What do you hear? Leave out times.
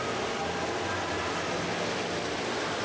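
Steady rushing of water falling in an indoor fountain over a low hum.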